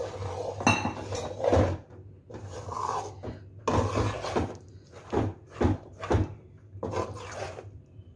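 Steel slotted spatula stirring and scraping a thick besan (gram flour), sugar-syrup and ghee burfi mixture around a steel kadhai: a run of irregular metal-on-metal scraping strokes, roughly one or two a second.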